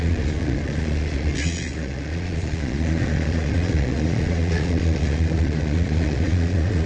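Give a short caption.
Freight cars of a mixed manifest train rolling past, their steel wheels on the rails making a steady loud rumble.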